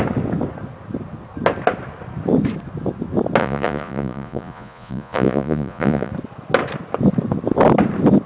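Aerial firework shells bursting: a series of sharp bangs, several coming in quick pairs, with a low rumble between them.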